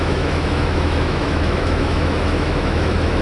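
A steady low hum under an even rushing noise, unchanging throughout, like machinery or air moving.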